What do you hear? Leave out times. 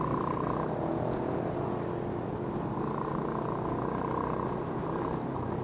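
Motorcycle engines running while riding in a group, with wind and road noise. The engine note rises and falls a little with speed.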